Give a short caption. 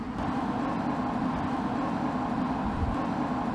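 BMW 4 Series Coupé driving at speed: steady engine and tyre noise on the road.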